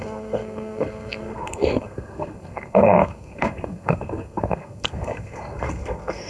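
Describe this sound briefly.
Close-up chewing and crunching of a mixed seafood tam salad with squid, with many small wet mouth clicks.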